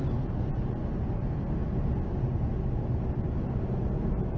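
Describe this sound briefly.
Steady rumble of tyres and engine inside a car driving at motorway speed, picked up by a dashcam microphone.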